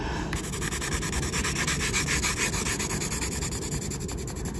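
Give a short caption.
Graphite pencil held slanted almost flat and rubbed across paper in shading strokes: a faint, steady scratching that pauses briefly a few times.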